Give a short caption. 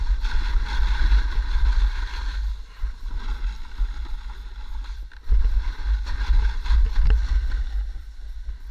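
Wind rumbling on an action camera's microphone as a rider descends a snow slope, with the hiss and scrape of edges sliding over snow that swells and fades several times.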